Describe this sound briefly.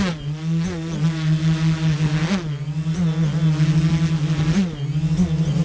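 Multirotor drone's Turnigy Multistar 4822-690Kv brushless motors and propellers buzzing steadily, heard from the onboard camera.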